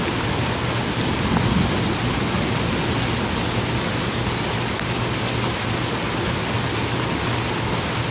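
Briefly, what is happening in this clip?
Steady rain falling during a thunderstorm, an even hiss with a few sharp ticks.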